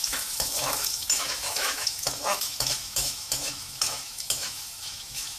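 Urad dal and chana dal frying in hot oil in a kadai, with a steady sizzle, while a spatula stirs them and scrapes and clicks against the pan. This is the tempering stage, with the dals being fried until light brown. The sizzle and the stirring grow quieter in the last second or two.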